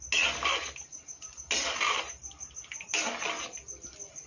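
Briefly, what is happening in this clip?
Steel ladle stirring and scraping in a metal pan as semolina is mixed into boiling vegetable kichadi, in short irregular strokes.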